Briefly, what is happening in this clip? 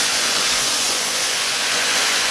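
Raw bone-in chicken pieces sizzling in a pot with sautéed chopped onion: a steady frying hiss that swells louder several times as the pieces are turned with a wooden spatula. A faint steady tone runs underneath.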